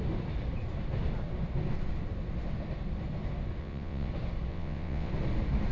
Nangang District, Taipei City - On the train